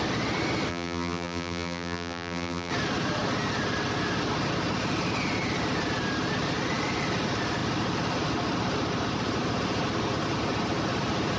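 Steady, loud machinery din of a ship's engine room. A thin, wavering high tone rises and falls over it during the first half.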